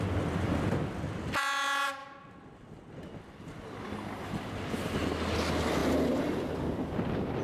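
Czech class 810 diesel railcar sounding one short horn blast about one and a half seconds in. Its diesel engine and running gear then grow louder as it passes close by.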